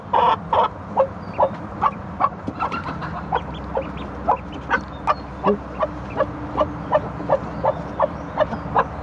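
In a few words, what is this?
hen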